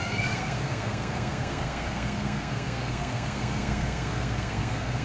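MTR M-Train metro car running between stations, heard from inside the car: a steady rumble of wheels and track with a low hum that swells and fades.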